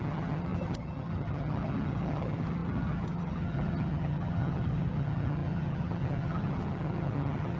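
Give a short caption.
Steady city street traffic noise.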